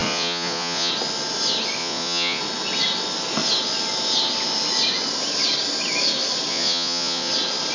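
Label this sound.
insects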